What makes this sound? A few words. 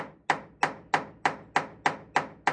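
hammer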